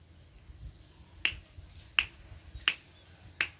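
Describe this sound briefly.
A person snapping their fingers at a steady pace to call a young spotted dove.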